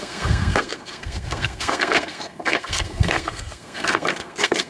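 Irregular handling noise: paper rustling, with light clicks and knocks on the work surface.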